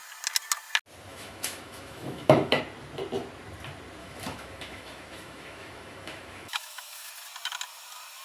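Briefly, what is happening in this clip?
Rapid small clicks, taps and knocks of work on a wooden desk.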